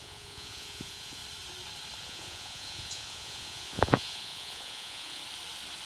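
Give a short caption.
Small wheat-flour dough pieces deep-frying in hot oil in a steel wok.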